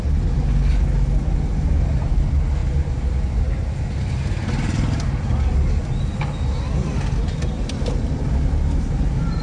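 Street ambience in a busy lane: a steady low rumble of motor vehicle noise with faint voices, and a few sharp clicks in the second half.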